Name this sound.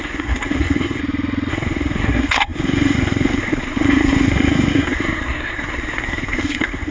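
ATV engine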